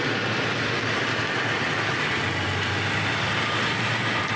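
A vehicle driving off, with steady engine and tyre noise on the dirt range. There is a short pitched tone at the very start.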